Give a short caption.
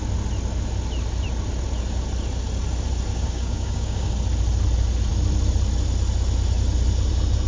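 Outdoor ambience: a steady low rumble with insects chirping faintly above it.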